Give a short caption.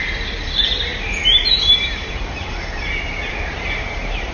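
Woodland birdsong: several small birds chirping and singing, with quick runs of repeated falling notes, over a faint steady low hum.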